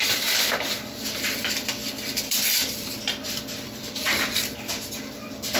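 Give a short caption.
Brown paper and plastic sheeting being handled and folded, crinkling and rustling irregularly.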